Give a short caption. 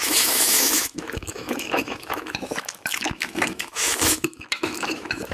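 Close-miked eating sounds of someone eating jjajang ramyun noodles topped with beef: wet chewing and mouth clicks.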